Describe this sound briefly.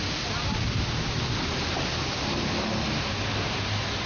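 Steady outdoor ambience.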